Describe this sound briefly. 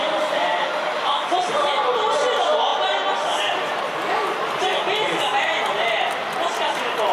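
Indistinct voices of people talking in a stadium, several overlapping at once with no clear words, at a steady level.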